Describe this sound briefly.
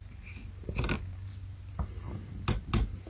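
Scattered faint clicks and knocks of a phone being handled and repositioned close to its own microphone, over a faint steady low hum.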